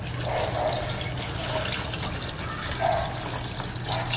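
Water poured from a jug into a large aluminium pot of chopped vegetables: a steady, fairly quiet splashing stream that stops near the end.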